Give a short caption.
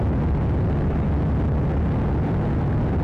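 Gerle-2 open-cockpit biplane in flight: the engine and propeller drone steadily under a loud rush of wind across the open cockpit.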